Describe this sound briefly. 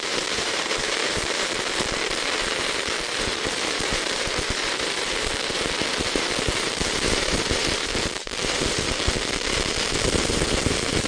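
A 16,000-cracker Thunderbomb firecracker roll going off in a continuous, rapid crackle of countless small bangs.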